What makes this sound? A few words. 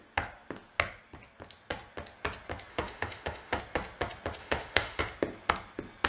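shoe tapping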